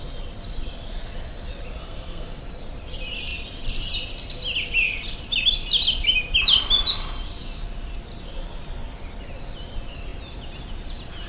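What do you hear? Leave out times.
Small birds chirping in quick runs of short high notes over a steady low background rumble.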